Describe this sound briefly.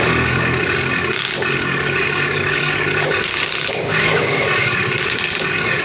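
Electric motors and gears of radio-controlled construction models whining steadily, with a few brief rattles, and voices faintly in the background.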